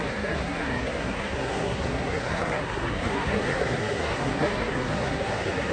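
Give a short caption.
Small waves washing and breaking on the shore: a steady, even rush of water.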